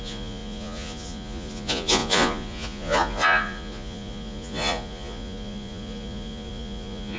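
A few sharp knocks and clatters of kitchenware on a gas stove over a faint steady hum. A plastic plate is set down on the metal grate about two seconds in, which is the loudest knock, and an oil bottle is handled about a second later.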